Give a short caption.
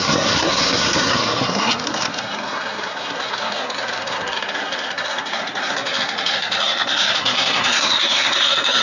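Small-scale 16mm garden railway trains running on the outdoor track, their wheels rumbling and clattering. The sound swells and fades as trains pass close by, with abrupt changes where the shots are cut.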